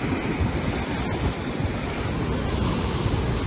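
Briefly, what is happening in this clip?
Ocean surf breaking and washing over coastal rocks: a steady, continuous rush of white water.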